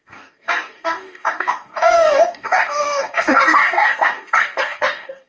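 A woman and a young boy laughing hard together in quick, repeated bursts, after a short pause at the start; the laughter dies away near the end.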